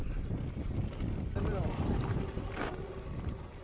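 Electric mountain bike rolling down a rough gravel track: tyres rumbling and the bike rattling over stones, with wind buffeting the microphone. It eases off toward the end, and a short voice-like call is heard about one and a half seconds in.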